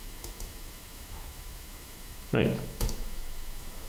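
Computer mouse button clicking: a faint click about half a second in and a sharper, single click about three seconds in, over steady background noise.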